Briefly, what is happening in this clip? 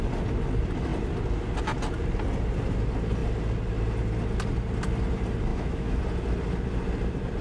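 Steady low rumble of a car's engine and tyres heard from inside the cabin while driving on a rough dirt road, with a few sharp knocks and rattles scattered through it.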